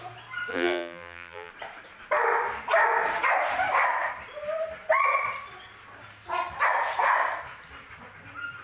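Belgian Malinois barking and yelping: a run of about five or six short calls with gaps between them, some rising in pitch.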